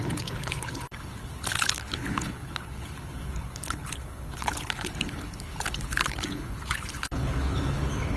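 Hands lifting and turning chunks of cut sweet potato in a plastic basin of water: repeated sloshing and splashing. About seven seconds in, this gives way to a steady low background rumble.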